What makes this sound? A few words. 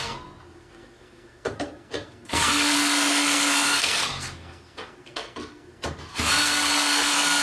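power drill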